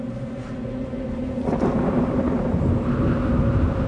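Thunder rumbling, swelling from a little under two seconds in to its loudest at the end, over a low steady hum.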